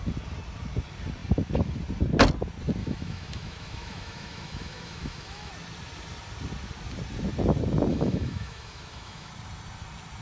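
Knocks and handling noise of someone climbing out of a car, with a sharp click a little over two seconds in and a louder stretch of rustling and scuffing near the eight-second mark, over a low steady rumble.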